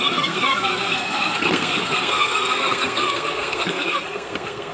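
Peg Perego John Deere Ground Force electric ride-on tractor running across grass, its electric drive motors and gearbox giving a high whine whose pitch wavers constantly. The whine fades after about four seconds as the tractor drives away.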